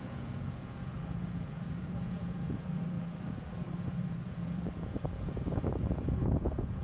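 A steady low mechanical hum, with a cluster of knocks and rustling in the last two seconds.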